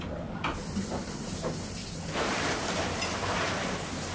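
Rustling and crinkling of a large white diffusion cloth on a film light as it is grabbed and handled, with a few sharp clicks. It starts about half a second in and gets louder about two and a half seconds in.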